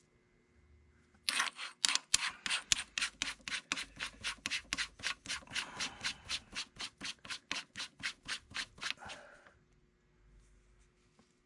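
7075 aluminium AR-15 barrel nut being spun by hand onto the threads of the upper receiver: a quick, even run of short scraping strokes, about four a second, starting about one and a half seconds in and stopping some eight seconds later.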